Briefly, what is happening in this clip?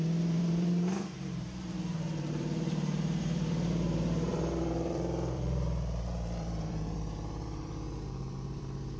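A 4x4 pickup truck's engine revving while crawling off-road.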